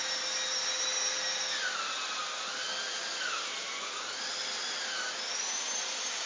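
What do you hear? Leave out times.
Festool Planex long-reach wall sander running with its dust extractor pulling air through the hose: a steady whir and rushing hiss, the motor's whine wavering and dipping in pitch now and then.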